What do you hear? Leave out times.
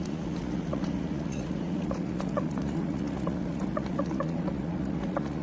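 Sugar glider eating soft food from a bowl.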